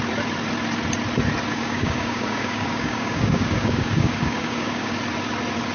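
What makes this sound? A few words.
hum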